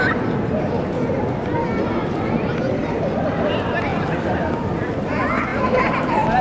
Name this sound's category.
Soundscapes > Urban